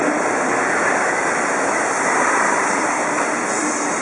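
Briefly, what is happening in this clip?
JR Freight electric locomotive rolling slowly past at close range, its cooling blowers running with a steady loud rush and a faint low hum that comes and goes.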